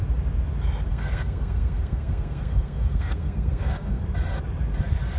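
Diesel locomotives of an approaching freight train, a steady low rumble, with brief higher-pitched sounds coming and going over it.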